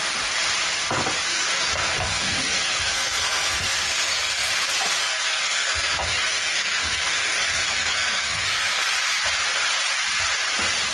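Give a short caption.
Mixed stir-fry vegetables sizzling steadily in oil in a non-stick frying pan, while a spatula stirs them with a few short scrapes and knocks against the pan.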